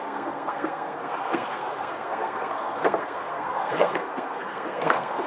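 Small waves lapping against the pontoon hulls of a Pond Prowler 10 mini boat as it rocks at rest, a steady wash with a few sharper slaps about a second apart in the second half.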